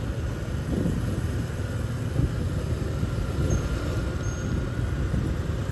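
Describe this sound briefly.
Riding a motorbike through city traffic: steady engine and road noise with a heavy low rumble, surrounded by other passing motorbikes and cars.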